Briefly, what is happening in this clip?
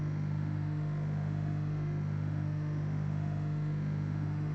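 Aquarium pump humming steadily, a constant low mains-pitched drone with a faint hiss over it.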